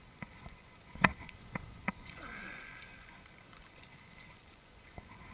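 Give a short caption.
Water splashing and sloshing at the lake's edge as a small fish is landed and handled by hand.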